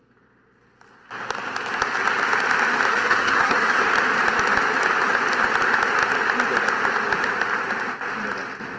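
Audience applauding: many hands clapping together, starting suddenly about one and a half seconds in and dying away near the end.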